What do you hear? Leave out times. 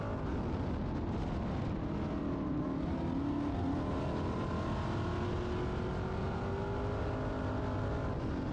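Dirt-track stock car's engine heard from inside the cockpit, running hard under load.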